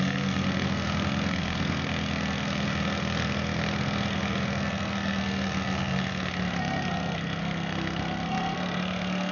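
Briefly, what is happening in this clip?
Garden tractor engine running hard under load as it pulls a weight-transfer sled: a loud, steady engine drone.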